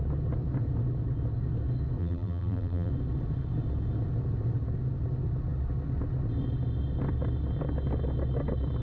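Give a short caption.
Steady low rumble of a car driving through city traffic, with engine and road noise and other motor vehicles passing.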